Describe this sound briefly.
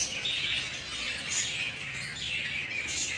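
Many African lovebirds chattering and squawking at once: a dense, unbroken din of shrill, high-pitched chirps and squawks.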